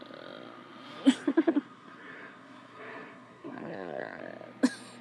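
Breathing close to a phone's microphone while the phone is handled: a quick run of loud knocks about a second in, soft breathy noise after it, and a sharp click near the end.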